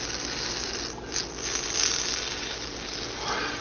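Water sizzling and boiling on a stainless steel plate heated from below by a nine-tip HHO (oxyhydrogen) burner. A steady sizzle that swells briefly about a second in, over a low steady hum.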